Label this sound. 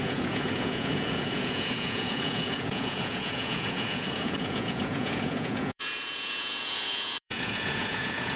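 bandsaw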